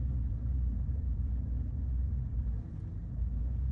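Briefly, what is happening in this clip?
Motorboat engine running steadily under way, a loud low rumble.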